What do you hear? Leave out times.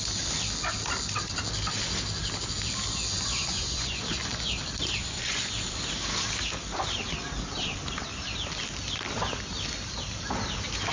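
Chickens clucking, with many short clicks and rustles from leafy moringa branches and pods being gathered by hand.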